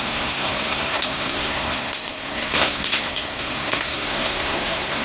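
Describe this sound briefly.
Flour-coated chicken pieces shallow-frying in oil in a nonstick frying pan.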